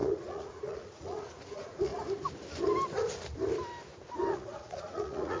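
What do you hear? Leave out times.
English cocker spaniel puppies yapping and whining in short calls, one after another, many times over while they play.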